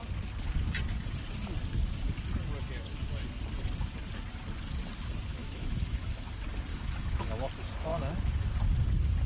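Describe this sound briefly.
Steady low rumble on a small fishing boat, with muffled talk at times and a few sharp clicks.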